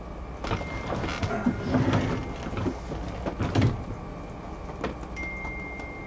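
Objects being handled and shifted on a tabletop: rustling and light clatter, with one sharp thump a little before four seconds in.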